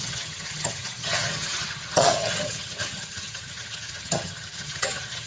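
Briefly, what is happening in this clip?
A stainless steel spoon stirring and scraping sweet rice around a wok.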